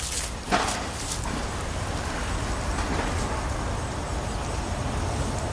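Handling noise: a sharp knock about half a second in, then rustling as the hands work near the drain pan and jar, over a steady low rumble.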